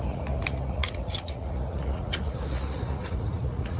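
Unsteady low rumble on the microphone, with scattered light clicks and rustles of someone moving through dry grass on a bank.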